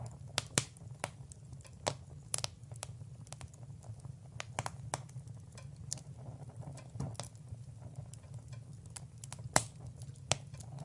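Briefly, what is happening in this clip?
Wood fire crackling.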